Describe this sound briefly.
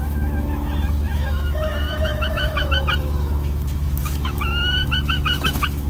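Backyard chickens clucking.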